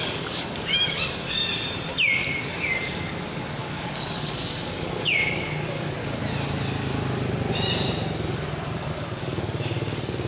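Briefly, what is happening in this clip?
Wild birds chirping and calling repeatedly, with a few sharp downward-sweeping calls standing out, over a steady low hum of outdoor background noise.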